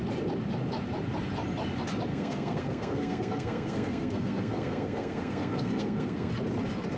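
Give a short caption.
Railway carriages running at speed, heard from on board: a steady rumble with the wheels clattering rapidly over the rail joints.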